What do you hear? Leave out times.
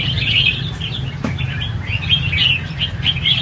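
Several caged red-whiskered bulbuls singing at once, a dense, continuous stream of overlapping short chirps and warbles, with a steady low hum underneath.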